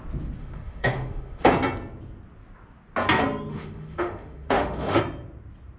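The tipping cargo bed of a John Deere AMT 600 utility vehicle being lowered by hand: a series of clunks and rattles, about six knocks over several seconds, some with a short metallic ring.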